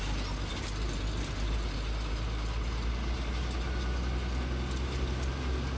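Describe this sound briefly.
A bus engine is heard from inside the cab while driving, with a steady low rumble and frequent rattles and clicks from the vehicle.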